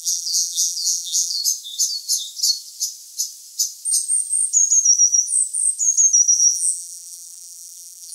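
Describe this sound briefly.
Small songbirds singing high-pitched.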